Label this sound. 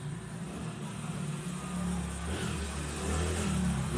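vehicle engine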